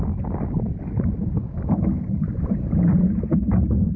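Sea water sloshing and splashing against a camera at the water's surface: a muffled low rumble with irregular small splashes.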